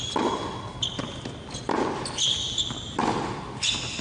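Tennis rally on a hard court: four sharp racket strikes about every second and a half, with softer ball bounces between them and short high squeaks of tennis shoes on the court surface.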